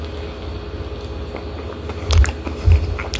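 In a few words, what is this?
chewing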